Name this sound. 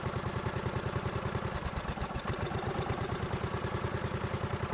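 engine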